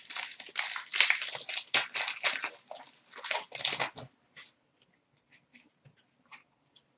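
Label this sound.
card pack wrapper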